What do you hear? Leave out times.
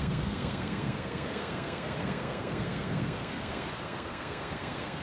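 Steady rain falling, with thunder rumbling.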